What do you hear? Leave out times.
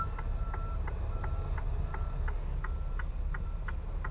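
Semi truck's backup alarm beeping steadily.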